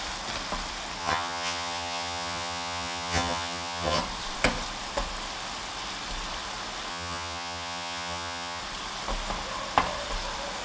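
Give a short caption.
Small balls of potato dough deep-frying in a saucepan of oil, sizzling steadily with many sharp crackles and pops, while a wire mesh skimmer stirs them.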